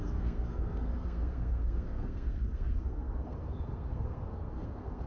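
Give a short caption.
Outdoor park ambience: a steady low rumble.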